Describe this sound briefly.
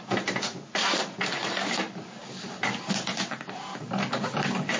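Printer running and feeding paper.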